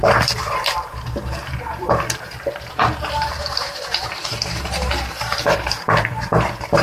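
Wooden spatula stirring thick, bubbling carrot paste in a non-stick frying pan: irregular soft scrapes and wet squelches, busier near the start and the end, over a faint steady low hum. The paste is being cooked down to dry off its water.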